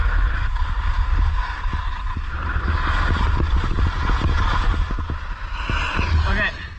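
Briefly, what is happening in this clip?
Skis sliding and scraping over snow at speed, with wind buffeting the microphone.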